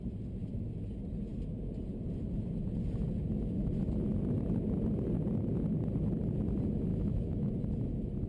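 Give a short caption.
Cabin noise of an Airbus A321 landing: steady engine and airflow noise over the runway.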